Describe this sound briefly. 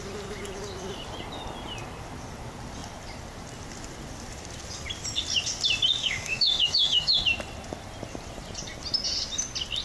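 Songbirds singing in short phrases of quick, high, falling notes, several phrases one after another.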